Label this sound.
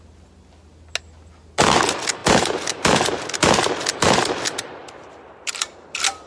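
shotgun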